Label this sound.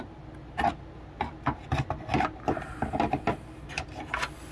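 handling noise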